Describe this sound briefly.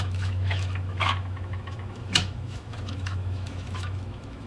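Hands working a car's wiring harness: irregular clicks, taps and rubbing of wires, plastic and small metal parts, over a steady low hum.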